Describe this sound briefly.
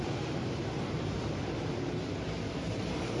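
A field of dirt-track modified race cars running at speed around the oval.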